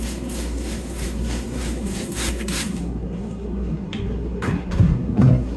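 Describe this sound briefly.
Hand-held plastic trigger spray bottle spritzing a water-and-vinegar cleaning mix onto a refrigerator front.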